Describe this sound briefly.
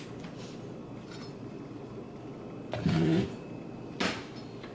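Kitchen food-prep handling: scattered clicks and knocks of a knife and utensils on a plastic cutting board and countertop.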